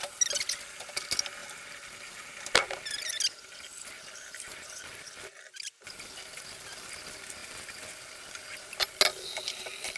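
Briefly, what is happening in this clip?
Kitchen faucet water spraying and pouring into a stainless steel sink and mixing bowl as dishes are washed, with sharp knocks of metal bowls and utensils against the sink. The water breaks off briefly a few times.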